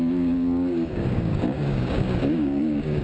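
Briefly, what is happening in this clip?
Motocross bike engine running hard around a dirt track, its pitch climbing and falling again and again as the throttle is opened and closed through the corners and gear changes.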